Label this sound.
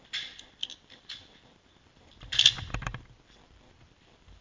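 rifle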